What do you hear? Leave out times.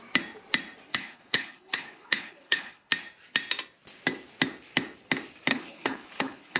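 Blacksmith's hand hammer striking hot iron on an anvil, hand-forging the hooked end of a gold crevicing tool.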